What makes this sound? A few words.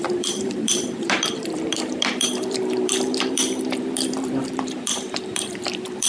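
spoon and bowl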